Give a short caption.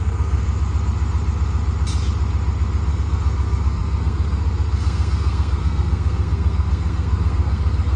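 Diesel-electric locomotive idling with a steady low throb.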